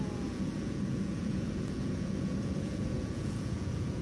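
Steady low rumble in the cabin of a Boeing 787-9 airliner moving on the ground for takeoff.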